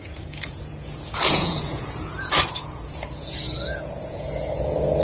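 Mostly quiet with a few faint clicks, a brief rush of noise about one and a half seconds in, and a sharper click a little later, along with a couple of faint short rising chirps.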